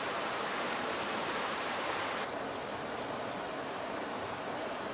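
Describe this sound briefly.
Steady trickle of water running into a muddy, water-filled pit.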